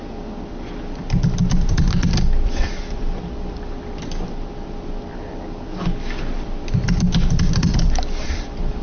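Computer keyboard typing in two quick runs of keystrokes, each lasting a second or two, with a few single clicks between and after them. A password is being typed and then typed again to confirm it.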